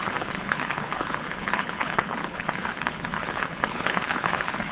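Beaten egg sizzling and crackling faintly as it cooks on banana leaves in an oiled wok while a spoon stirs it; the egg is part set, part still runny.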